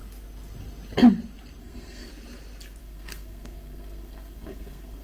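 A person chewing a mouthful of rice quietly, with one short, loud throat sound about a second in that drops in pitch, and a few faint clicks.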